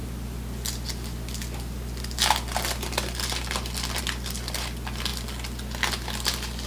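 Paper wrapper of a baseball card pack being torn open and crinkled by hand: a run of sharp crackles starting about half a second in, loudest around two seconds in, dying away about a second before the end.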